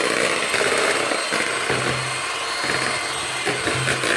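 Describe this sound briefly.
Electric hand mixer whipping cream into chantilly in a plastic bowl, its motor running steadily.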